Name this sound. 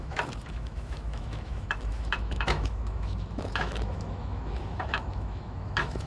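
handling noise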